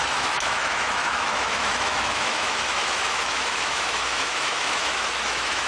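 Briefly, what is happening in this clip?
Steady rain falling, an even hiss.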